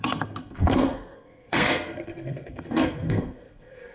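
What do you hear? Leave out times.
Metal hand tools clinking, knocking and scraping against a vacuum cleaner motor's metal impeller as its centre nut is worked loose with an adjustable wrench and pliers, a screwdriver jammed in the blades to hold it. Irregular bursts of sharp clicks and knocks, with a few quiet spells between them.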